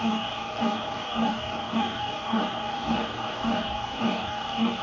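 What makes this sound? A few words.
air compressor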